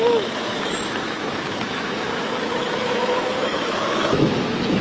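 Traffic on a rain-soaked street: a steady hiss of tyres on wet road and rain, with vehicle engines running underneath.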